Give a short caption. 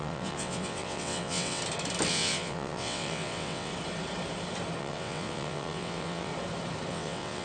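Steady hum and hiss.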